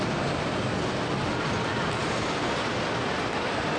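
Steady, loud wash of background noise in a busy indoor amusement park, with many distant voices blended into one din.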